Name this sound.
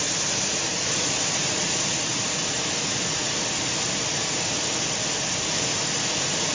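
balloon burner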